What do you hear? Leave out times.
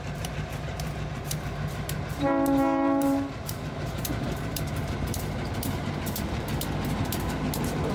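Diesel freight locomotives passing close by, engines running with a steady drone.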